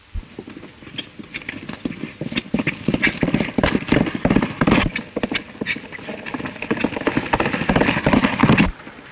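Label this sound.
horse hooves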